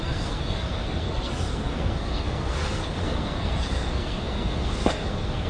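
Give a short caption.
Outdoor ambience.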